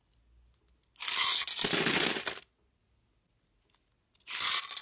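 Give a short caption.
Tumbled crystal stones and rough crystal chips poured from a bag and a bowl into plastic storage bins, a dense clatter of stone landing on stone and plastic.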